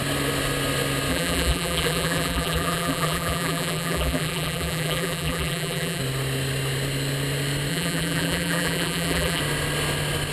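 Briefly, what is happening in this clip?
Motorcycle engine running steadily at cruising speed on the open road, its note drifting slightly up and down, over a constant rush of wind and road noise.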